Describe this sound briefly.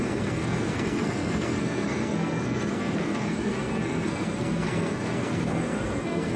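Sheet cutting machine and its roller conveyor running: a steady mechanical noise with a low hum.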